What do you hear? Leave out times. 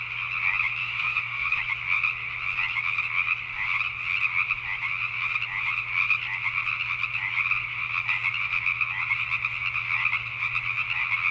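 A dense night chorus of Pacific tree frogs (Pacific chorus frogs), many males calling at once so that their short, rapid calls overlap into a continuous, pulsing din. A steady low hum runs underneath.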